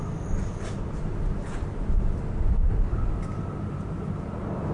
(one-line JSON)
{"title": "duisburg-ruhrort - bahnhof ruhrort", "date": "2010-05-20 23:01:00", "description": "bahnhof duisburg-ruhrort", "latitude": "51.46", "longitude": "6.74", "altitude": "32", "timezone": "Europe/Berlin"}